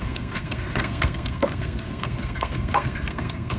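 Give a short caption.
Sticker book pages being handled and turned on a desk.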